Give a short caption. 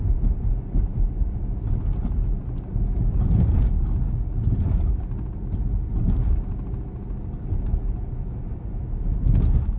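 Car driving on city streets: a steady low rumble of road and engine noise.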